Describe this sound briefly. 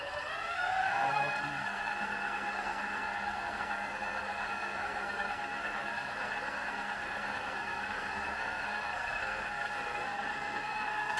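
Bridgeport Romi EZ-Path II CNC lathe's spindle running under its variable-frequency drive, with a steady motor whine.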